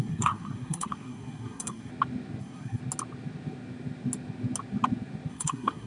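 Computer mouse buttons clicking faintly and irregularly, about one or two clicks a second, as the scroll arrows of a font list are clicked and an entry is selected.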